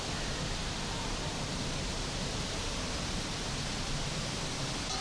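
Steady rushing noise with no distinct pattern, and a short sharp click near the end.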